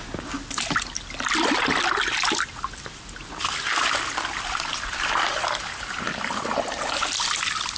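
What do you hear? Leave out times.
Water poured from a plastic bucket over river sand and gravel in a gold-prospecting classifier sieve, trickling through into the pan below, in several pours with short pauses between; the bucket is dipped into the river to refill.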